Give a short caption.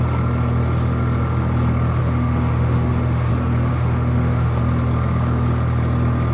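Swaraj tractor's diesel engine running steadily at constant speed, very loud.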